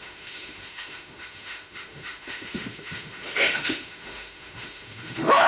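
Kittens mewing during play, faint at first, with a short louder call about three and a half seconds in and the loudest, a brief cry, about five and a half seconds in.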